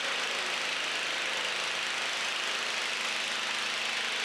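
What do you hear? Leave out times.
John Deere garden tractor's small engine running steadily under load as it drags a weighted stoneboat across a dirt track, with a constant hiss over the engine note.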